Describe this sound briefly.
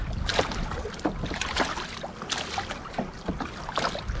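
Water splashing and slapping against a kayak hull in irregular strokes, over a low steady rumble of wind.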